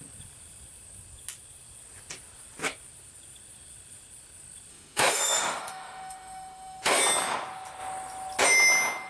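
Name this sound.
pistol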